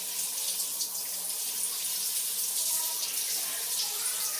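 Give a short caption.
Water spraying steadily from a handheld shower head onto hair and splashing on a tiled floor as lather and hair dye are rinsed out.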